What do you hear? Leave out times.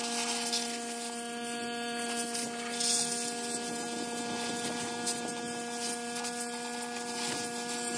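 A steady, even hum made of several held tones, one low and a few higher ones above it, with a few faint clicks.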